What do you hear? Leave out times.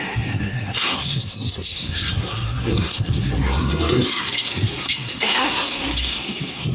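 Automated side-loader arm on a 1999 Peterbilt 320 garbage truck lifting and dumping a wheeled recycling cart: the hydraulics squeal with rising and falling whines over the running diesel engine. Sharp knocks come as the cart is shaken and bumps the hopper.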